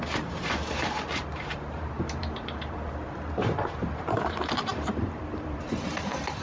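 Goat bleating close up, among scattered sharp clicks and knocks.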